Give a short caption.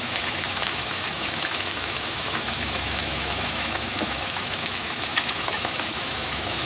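Coated pieces of karaage deep-frying in a pan of hot oil: a steady, dense sizzle of bubbling oil with scattered small pops.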